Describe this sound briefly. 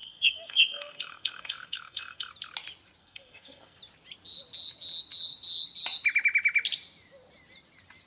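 A songbird singing in phrases of fast trills and rapidly repeated whistled notes, with short pauses between phrases.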